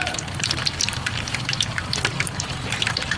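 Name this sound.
rooster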